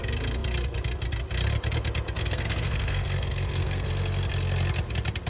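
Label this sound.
tractor engine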